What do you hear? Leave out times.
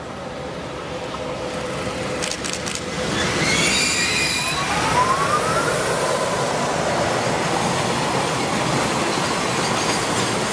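EH500 electric locomotive passing under dynamic braking.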